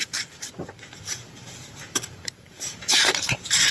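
A paperback picture book being handled: its pages and cover rustle in a couple of short bursts about three seconds in as it is closed and turned over, with faint small clicks before.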